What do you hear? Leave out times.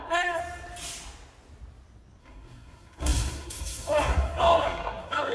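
Shouts and exclamations from people in a large hall.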